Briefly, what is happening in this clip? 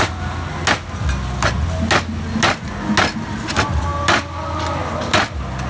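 A cleaver chopping meat on a wooden block.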